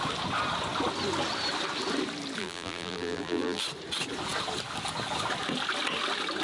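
Water splashing and trickling, with a sharper scraping or knocking noise about three and a half seconds in.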